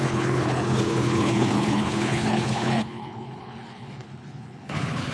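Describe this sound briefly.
Midwest modified race cars' engines running hard around a dirt oval, a loud steady drone of several engine tones with pitch rising and falling as cars pass.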